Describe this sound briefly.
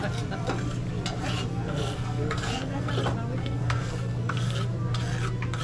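Metal spatula scraping and clacking on a hot griddle while food sizzles, in quick irregular strokes over a steady low hum.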